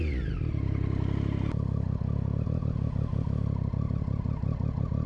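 Triumph Street Triple 675R's three-cylinder engine through a Dominator slip-on exhaust with the dB-killer baffle fitted. Held at about 5,000 rpm, the revs fall away quickly as the throttle is released and settle within a second into a steady, pulsing idle.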